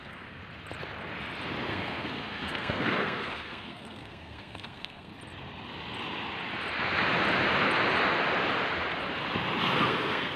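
Small sea waves breaking and washing up a sandy shore. The noise of the surf swells briefly about three seconds in, then builds to a longer, louder wash in the second half.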